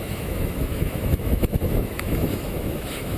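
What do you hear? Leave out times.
Wind buffeting the microphone of a camera riding on a moving bicycle: a loud, low, gusting rumble.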